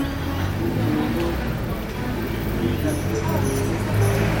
Nimbin is a small village on the east coast of Australia that is famous for its alternative hippy lifestyle and Mardigrass Festival. In this clip a singer sings out of tune with a guitar that is equally out of tune. Nevertheless his enthusiasm and style says a lot about the town.
Nimbin NSW, Australia, 31 May 2011